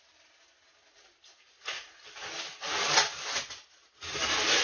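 Figure packaging being handled: rubbing and scraping of the box parts, then from about four seconds in a loud rasping tear as part of the packaging is pulled open.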